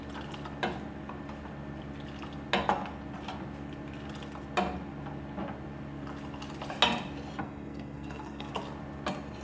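Steel ladle stirring the boiling green-tea brew for Kashmiri chai in a stainless steel saucepan, with liquid sloshing. The ladle clinks against the pan about every two seconds, loudest about six and a half seconds in, over a steady low hum.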